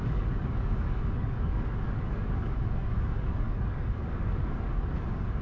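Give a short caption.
Steady road noise of a car driving along, a low rumble of engine and tyres that holds even throughout.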